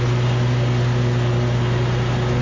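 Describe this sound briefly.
Hustler Super S stand-on mower's V-twin engine running steadily at mowing speed with the blades engaged, a constant hum with only slight variations as it cuts grass.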